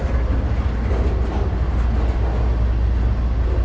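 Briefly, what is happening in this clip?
Freight train passing, with diesel locomotive engines humming low and steady over the rumble of the rail cars.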